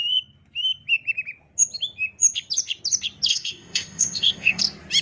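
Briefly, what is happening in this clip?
Long-tailed shrike singing.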